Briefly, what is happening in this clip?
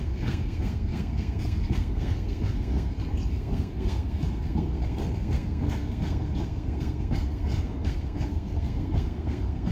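Indian goods train's open-top freight wagons rolling past at close range: a steady, loud low rumble with repeated clickety-clack knocks of wheels over rail joints.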